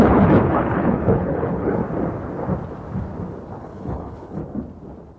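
A loud, deep rumble like rolling thunder that dies away over several seconds, its hiss fading first until only a low rumble is left at the end.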